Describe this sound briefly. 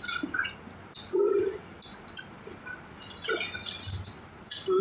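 Close-up eating sounds: plastic-gloved hands pulling apart sauce-covered crab and other seafood, with wet chewing and mouth smacks and scattered sharp clicks of shell.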